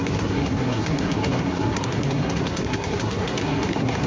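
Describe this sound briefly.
Mount Washington Cog Railway train running on the track, a loud steady rumble with dense rapid clattering throughout.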